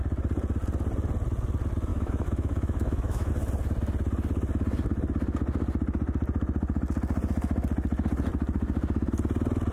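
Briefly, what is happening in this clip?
KTM 450 dirt bike's single-cylinder four-stroke engine running under way, loud and steady, its note swelling now and then with the throttle.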